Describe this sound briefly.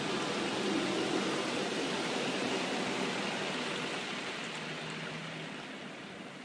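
Automatic car wash spraying water over the car, heard from inside the cabin: a steady rushing hiss of spray on the roof and glass.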